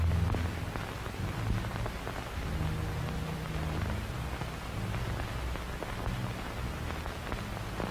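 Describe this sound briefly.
Crackling surface noise like a worn record or old film soundtrack: a steady hiss with scattered clicks and pops over a low rumble.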